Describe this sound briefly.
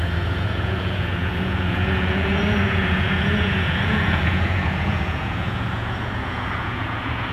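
Quadcopter drone's propellers buzzing as it flies back in.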